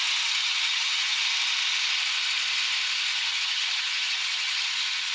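Tractor diesel engine running steadily, heard as an even, hiss-like noise with little low rumble.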